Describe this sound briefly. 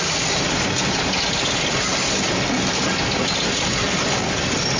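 Freight train of open-top steel-wheeled coal cars rolling steadily past at close range: a continuous rumble of wheels on rail with clatter over the rail joints. Faint high wheel squeals come and go.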